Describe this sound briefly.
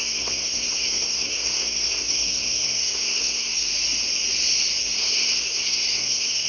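Insects chirring steadily in a dense, high-pitched drone, with a couple of faint metallic clicks as a screwdriver tightens a motorcycle battery terminal bolt.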